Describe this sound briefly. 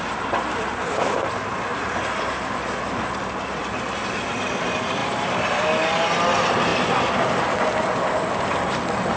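A Moscow LM-2008 low-floor tram approaches on the rails and pulls in to a stop.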